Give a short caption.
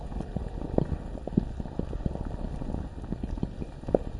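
Bubbling lava ambience: a low, continuous bubbling full of small pops.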